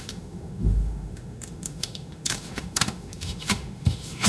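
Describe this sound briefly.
Pokémon trading cards being handled and thumbed through in the hand: a string of quiet, irregular flicks and clicks as card edges slide past one another.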